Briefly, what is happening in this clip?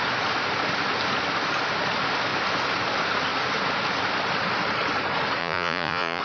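A small mountain stream cascading in little falls over rocks, making a steady rush of water.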